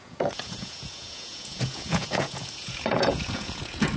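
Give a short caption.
Kitchen knife knocking on a wooden cutting board in scattered strokes as onion is chopped and a lemon is cut in half, with some handling rustle.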